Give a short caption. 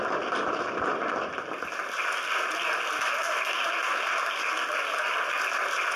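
Audience applauding, a dense steady clatter of many hands clapping.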